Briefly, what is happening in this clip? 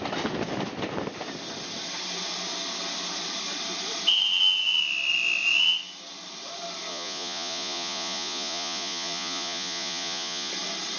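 Steam-hauled train slowing into a station: a loud rush as it passes under a bridge.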